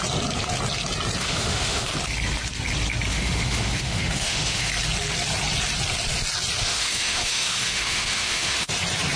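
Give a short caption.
Whole fish frying in hot oil in a stainless steel pan: a loud, steady sizzle that flares up as the fish goes into the oil.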